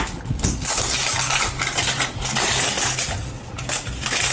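Crinkly wrapper torn along its tear strip and peeled off a plastic blind-box capsule, crackling and rustling in uneven spurts.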